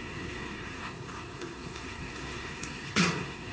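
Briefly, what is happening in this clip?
Small plastic clicks and taps from a Philips DCC portable cassette player's housing being pressed together and worked with a small screwdriver.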